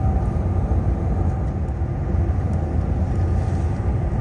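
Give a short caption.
Tour coach under way: a steady low engine and road rumble.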